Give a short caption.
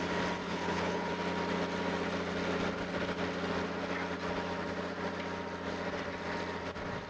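Massey Ferguson 1200 articulated tractor's six-cylinder diesel engine running steadily under load as it pulls a chisel plough.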